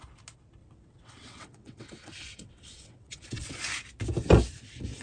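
Paper being folded and smoothed by hand: faint rustling and rubbing of card stock, with a few light clicks and a soft knock about four and a half seconds in.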